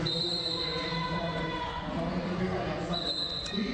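Referee's whistle blown to start a roller derby jam, a sustained high blast just after the start and another near the end, over the echoing hubbub of the crowd and skaters in a large hall.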